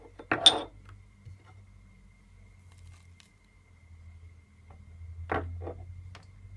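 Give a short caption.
Hard clicks and taps of a seasoning container being handled and knocked while spice is shaken onto raw chicken.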